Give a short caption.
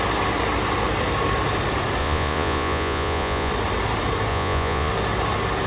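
Scania R440 tractor unit's 440 hp turbocharged diesel engine idling steadily, with a thin steady whine above the rumble.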